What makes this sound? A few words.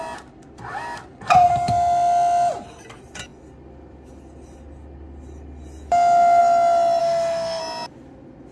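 press motor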